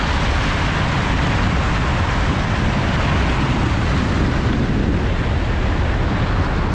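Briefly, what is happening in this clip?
Wind buffeting a microphone mounted on the outside of a moving car, with steady tyre hiss from a wet, slushy road.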